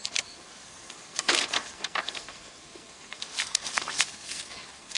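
Footsteps in wet mud, in two short clusters of scuffing, sticky steps, the first about one and a half seconds in and the second near the four-second mark.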